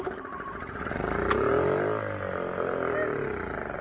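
Small Honda generator's engine firing on starter fluid sprayed into its intake: it catches, rises in pitch for about a second, then sags and slows. The carburetor is gummed up, so it runs only briefly on the fluid.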